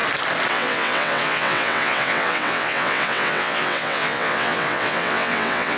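Audience applauding in a sports hall, steady throughout and tailing off near the end.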